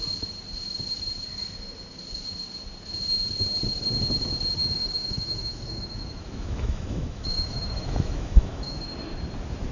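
Altar bell ringing at the elevation of the chalice: a faint, high, steady ring for about seven seconds, then two short rings a second or so apart. A soft knock comes about eight seconds in.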